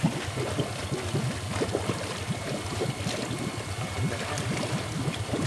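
Fish-pond water splashing and gurgling: a steady run of many small, irregular splashes.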